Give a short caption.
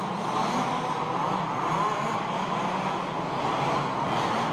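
Several 1/5-scale HPI Baja RC cars racing, their small two-stroke petrol engines revving up and down over one another in a continuous loud buzz.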